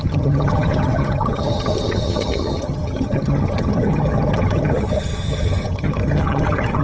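Scuba regulator breathing underwater: two hissing inhalations, about one and a half seconds in and about four and a half seconds in, with the bubbling rumble of exhaled air around them.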